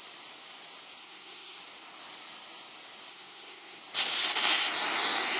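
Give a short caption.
Hand-held gas torch flame hissing steadily as it heats a steel rivet in a steel channel.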